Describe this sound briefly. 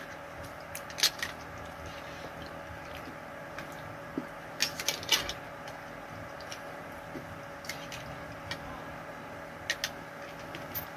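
A person quietly chewing smoked mussels eaten from the tin, with scattered sharp clicks over a steady faint hum.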